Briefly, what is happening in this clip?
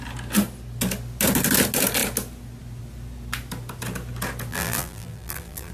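Small neodymium magnetic balls clicking as they snap onto a model built from them: irregular, sharp clicks and clacks.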